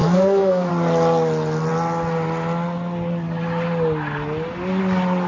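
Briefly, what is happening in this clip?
Ferrari F430's V8 revving up and down while the car drifts in circles, with tyre squeal under the engine.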